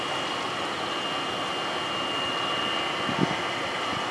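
EA-6B Prowler's twin J52 turbojets running at taxi power: a steady jet hiss with a thin high whine, and one brief low thump about three and a half seconds in.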